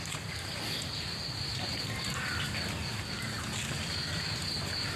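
Steady high-pitched insect trill over faint outdoor background noise, with a few small clicks.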